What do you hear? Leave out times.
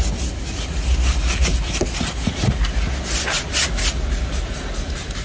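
A brush scrubbing and rubbing the car's interior surfaces, with irregular scraping strokes and scattered small knocks.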